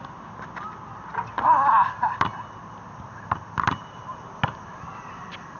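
A brief yell from a man going up for a dunk, then about five sharp knocks over the next two seconds as the basketball hits the hoop and bounces on the concrete court.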